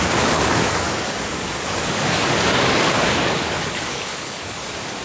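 A steady rushing noise with no tune or distinct events, swelling twice and fading away over the last couple of seconds.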